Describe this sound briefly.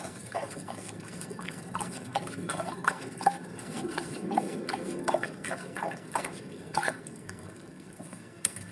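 Water being stirred with a wooden stick in a plastic basin to dissolve fertilizer powder.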